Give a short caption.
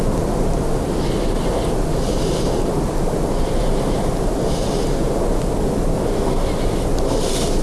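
Wind buffeting an outdoor microphone: a steady low rumble.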